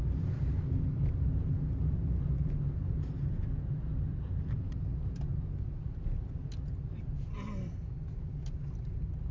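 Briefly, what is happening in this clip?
Car engine running at idle, heard from inside the cabin as a steady low rumble that slowly eases off.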